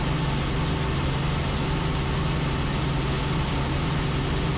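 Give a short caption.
Helicopter running steadily in flight: a constant loud low drone with steady higher tones over a dense hiss of engine and rotor noise.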